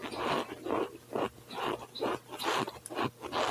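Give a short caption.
A person chewing and biting cold boiled cornstarch chunks.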